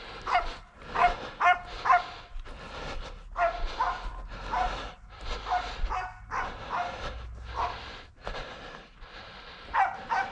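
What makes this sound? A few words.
dog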